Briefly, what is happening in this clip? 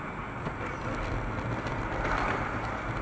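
Steady road and engine noise inside a moving car at highway speed, recorded by a dashcam.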